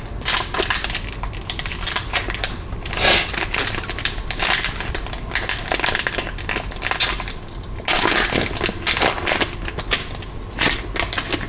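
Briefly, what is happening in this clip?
Foil wrapper of a Panini Select basketball card pack crinkling and tearing as it is ripped open and peeled off by hand, in irregular crackles.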